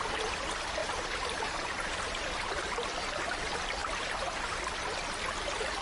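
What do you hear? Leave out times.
A stream flowing steadily, an even rush of water with many small trickling splashes.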